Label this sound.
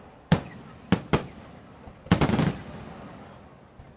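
fireworks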